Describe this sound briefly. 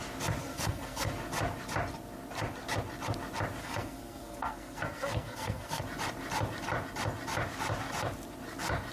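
Kitchen knife slicing peeled peaches thin on a wooden cutting board: one tap of the blade on the wood.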